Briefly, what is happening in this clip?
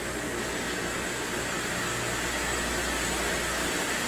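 Electric-motor-driven aeration blowers running steadily in a plant's blower room, a loud continuous rushing of air over a low hum and a high whine, growing slightly louder. The blowers supply oxygen to the aeration basins of a sewage treatment plant.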